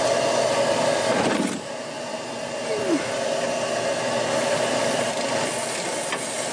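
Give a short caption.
Vacuum cleaner running steadily, drawing suction on the engine's oil system so the oil is held in the sump while the drain plug is out.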